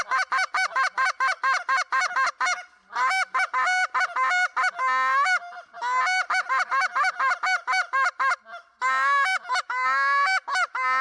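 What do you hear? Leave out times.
Canada goose call blown close by.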